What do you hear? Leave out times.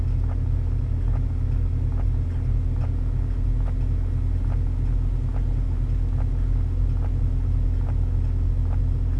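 Steady, loud low rumble with a deep hum, with faint regular ticks running through it.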